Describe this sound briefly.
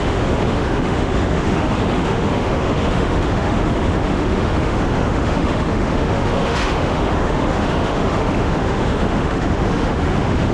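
Electric passenger train running along the line, a steady rumble of wheels on rails mixed with wind noise. Four short hisses cut through it.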